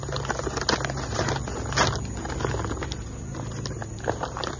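Brown kraft-paper mailer bag crinkling and crackling as it is handled and opened, a run of uneven sharp crackles with the loudest about two seconds in.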